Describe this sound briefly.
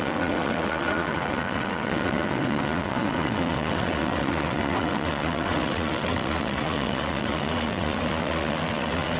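Diesel engine of a 120-ton Grove mobile crane running steadily while it hoists a steel roof section.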